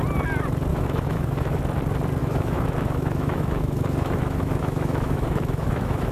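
ATV engine running steadily while the quad is ridden along a dirt trail, with rumble from the rough ground. A brief high chirp comes about half a second in.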